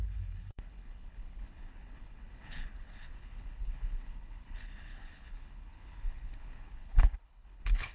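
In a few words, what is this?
wind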